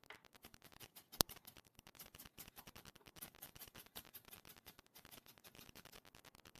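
Kitchen knife tapping on a wooden cutting board in quick, faint clicks while slicing vegetables, with one sharper knock about a second in.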